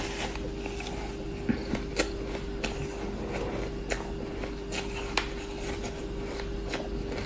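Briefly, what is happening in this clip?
Shaved ice being scooped with a metal spoon and eaten.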